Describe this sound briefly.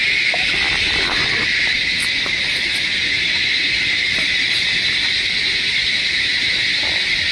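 A knife cutting cashews, almonds and dried dates against a plastic bowl and a wooden board, heard as scattered irregular clicks and taps. Behind them, a steady high chorus of insects.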